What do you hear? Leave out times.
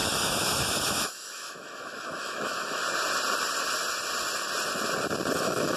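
Estes C6-7 black-powder model rocket motor firing on a static test.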